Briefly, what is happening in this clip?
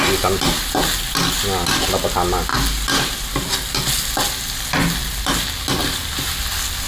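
Metal spatula clacking and scraping against a black metal wok while stir-frying minced frog with chilli paste, over a steady sizzle.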